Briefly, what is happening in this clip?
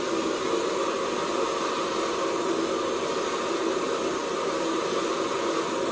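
Steady mechanical whirring noise, unchanging throughout, like a motor or blower running.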